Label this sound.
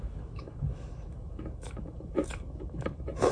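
chewing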